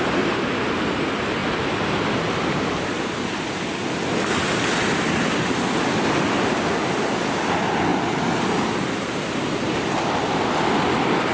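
Small waves breaking and washing up on the shore, a steady rush of surf that swells a few times, brightest about four and a half seconds in.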